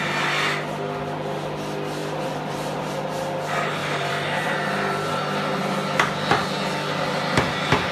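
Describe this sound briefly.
Hard wooden knocks, about a dozen, as solid-wood door panels and rails are fitted and tapped together, over a steady hum.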